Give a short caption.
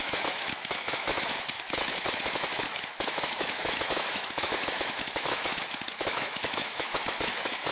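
Consumer 1.4G fireworks going off in quick succession: a loud, dense crackle of shots and bursting stars.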